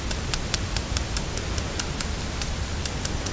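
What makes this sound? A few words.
hands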